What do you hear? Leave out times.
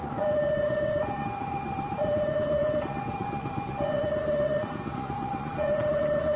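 Railway level-crossing warning alarm sounding continuously.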